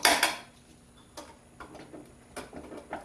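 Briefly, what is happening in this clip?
Small metallic clicks and taps of wire ring terminals and screws being handled at a phase converter's terminal block, irregular and spread out.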